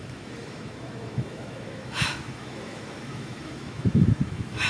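Two short, sharp exhales during a Pilates leg-lift exercise, about two and a half seconds apart. A low rumble comes just before the second exhale, the loudest moment.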